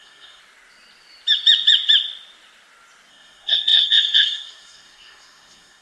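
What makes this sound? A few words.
kingfisher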